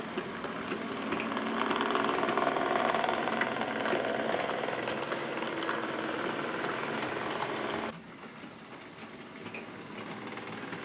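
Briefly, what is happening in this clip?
OO gauge model Class 35 Hymek diesel locomotive and freight wagons running on the track: a steady whirr from the small electric motor with the rumble and clatter of the wheels on the rails.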